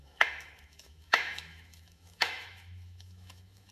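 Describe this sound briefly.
Small plastering trowel brushing and scraping lightly over fresh decorative plaster in a final smoothing pass.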